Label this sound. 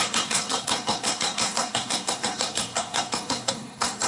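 lathe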